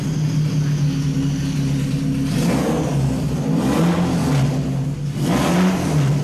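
Toyota 3S-GE inline-four engine running, revved several times by hand at the throttle, its pitch rising and falling back to a steady run between blips.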